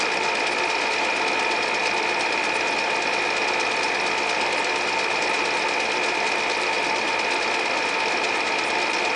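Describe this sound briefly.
8 mm film projector running steadily: a continuous mechanical whir with a steady high hum, the only sound on this silent home movie as it is played back.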